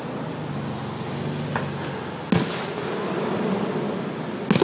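Two aerial firework shells bursting, each a sharp bang: the first about two and a half seconds in, the second near the end, followed closely by a smaller crack.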